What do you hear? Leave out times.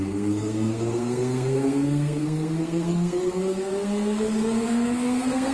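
V10 engine of a V10-swapped VW Golf Mk4 under load on a chassis dyno, engine speed climbing slowly and steadily through a long pull.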